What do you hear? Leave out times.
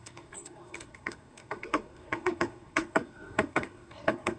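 Great tit hammering a seed with its bill against the wooden bird table to crack it open.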